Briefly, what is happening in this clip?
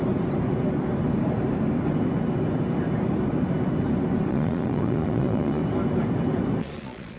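Steady cabin noise of a jet airliner in flight, heard inside the cabin: a loud, even rumble of engines and rushing air.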